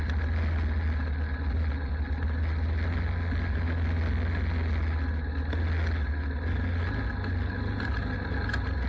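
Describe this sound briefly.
Yamaha ATV's single-cylinder four-stroke engine running steadily under way on a trail, loud and heavy in the low end.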